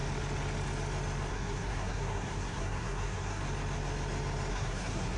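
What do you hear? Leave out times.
Footsteps on snow.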